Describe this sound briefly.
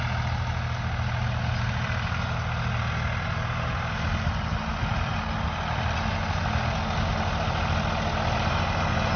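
Farmtrac 60 DX tractor's three-cylinder diesel engine running steadily at about 1800 rpm under load, pulling a disc harrow in first gear.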